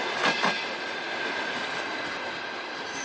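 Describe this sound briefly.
Passenger train coaches rolling past, wheels clattering over rail joints with a steady high squeal from the running gear and a few brief sharper whistles.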